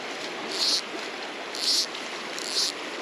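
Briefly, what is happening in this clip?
Fast river rushing steadily over rocks.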